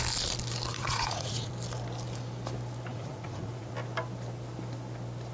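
A person bites into a wrap of half-dried saury (gwamegi) rolled in a sheet of dried laver (gim): a crisp crunch of the seaweed for about the first second and a half. It is followed by quieter chewing with small scattered clicks.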